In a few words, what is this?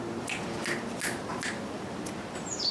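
clicks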